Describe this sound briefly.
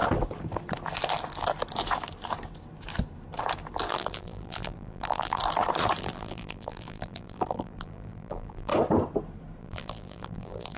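Cardboard baseball card hobby box being opened by hand, with packs pulled out and set down: irregular crinkles, rustles, scrapes and light taps in several bursts.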